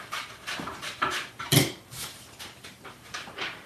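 Soft, rhythmic panting, about two to three breaths a second, with one stronger breath a little before the middle.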